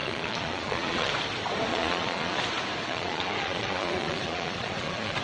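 Tukad Cepung waterfall's spray falling and splashing onto rock and a shallow stream: a steady wash of falling-water noise with faint scattered drips.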